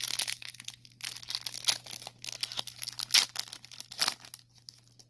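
Foil wrapper of a Panini Select trading card pack crinkling and tearing as it is ripped open by hand. The crackling stops about four and a half seconds in.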